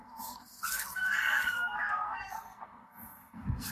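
A wavering, high-pitched animal call lasting about a second and a half, followed near the end by a low thump.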